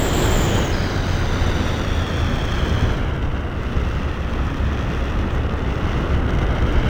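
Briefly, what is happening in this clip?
Radio-controlled model airplane in flight, heard from its onboard camera: steady wind rush on the microphone with the motor's whine over it.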